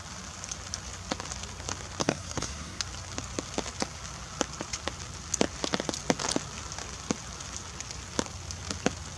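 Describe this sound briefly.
Light rain with scattered drops pattering irregularly.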